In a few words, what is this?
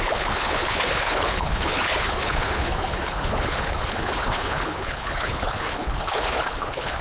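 water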